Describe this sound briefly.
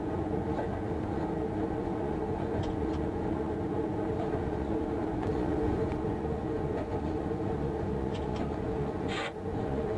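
Cab noise of an electric locomotive running at about 58 km/h: a steady hum from its equipment over the rolling noise.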